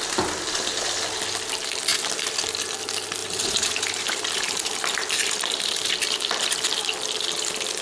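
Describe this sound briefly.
Eggs frying in hot oil in a nonstick wok.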